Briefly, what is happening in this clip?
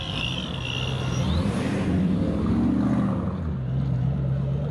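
Ford Mustang GT rally car's V8 engine running at low speed and blipped, rising and falling in pitch.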